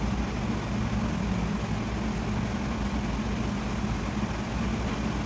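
Steady low mechanical hum of a motor or engine running in the background, even throughout, with no knocks or tool strikes.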